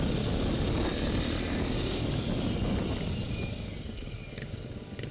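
Off-road trail motorcycle riding along a gravel track, its engine and rushing wind on the camera microphone making a dense, steady noise that eases off a little near the end.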